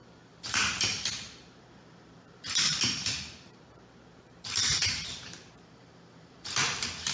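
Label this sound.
humanoid robot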